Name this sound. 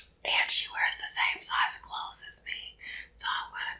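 whisper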